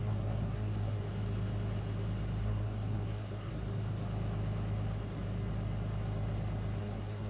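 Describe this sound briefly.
Engine of a river shuttle boat running steadily under way, heard on board: a constant low drone over the rush of the churning wake.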